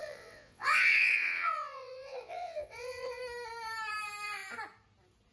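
Toddler crying hard, in long wails with short gaps for breath. The loudest wail rises sharply about half a second in, a long, drawn-out wail follows, and after a brief pause another cry starts near the end.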